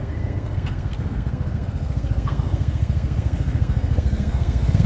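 Low, rapidly pulsing engine rumble of a passing motor vehicle, growing louder and peaking near the end, over street background noise, with two sharp clicks about half a second in.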